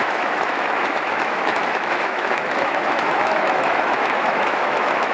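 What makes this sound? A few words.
applause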